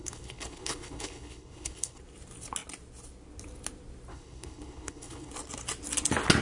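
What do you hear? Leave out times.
Small paper pages of a miniature book being folded, creased and handled at close range: scattered light clicks, taps and crinkles.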